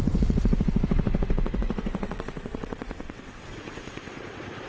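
Rotor blade slap of a low-flying V-22 Osprey tiltrotor: a fast, even thudding that fades away over a few seconds, with a faint high turbine whine slowly falling in pitch.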